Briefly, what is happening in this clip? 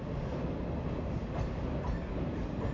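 Passenger train coaches rolling past at speed close by, a steady loud rumble with the wheels clacking over the rail joints.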